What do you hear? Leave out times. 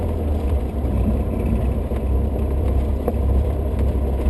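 Jabiru J160's four-cylinder air-cooled engine and propeller running at low taxi power, heard inside the cabin as a steady low drone.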